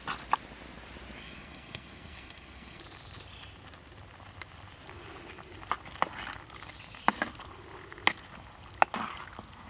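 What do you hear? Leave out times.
A wooden ladle stirring pork intestines in a clay pot, with irregular sharp knocks of wood against the pot's rim and sides.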